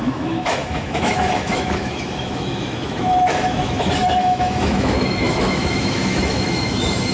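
Iyotetsu Moha 2100 streetcar moving along the rails at a tram stop: a steady rumble with knocks and clatter from the wheels on the track, and a brief wheel squeal about halfway through.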